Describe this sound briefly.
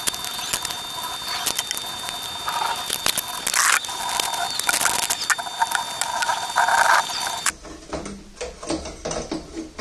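A cloth rubbing and scraping over glass lens and colour-filter elements. After an abrupt cut come scattered clicks and knocks as metal parts inside a moving-head light fixture are handled.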